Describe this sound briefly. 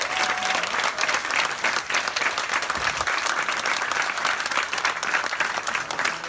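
Audience applauding steadily.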